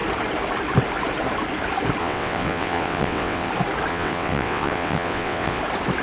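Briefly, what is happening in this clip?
Running water: a small waterfall and a shallow stream splashing over rocks.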